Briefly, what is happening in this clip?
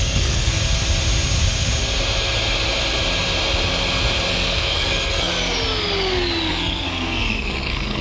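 Angle grinder running steadily at full speed, its high whine holding one pitch, while a plastic stair-nosing trim piece is ground to shape against the disc.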